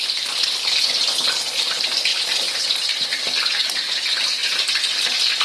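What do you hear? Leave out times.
Salted fish frying in hot oil in a wok: a steady hissing sizzle with fine crackles.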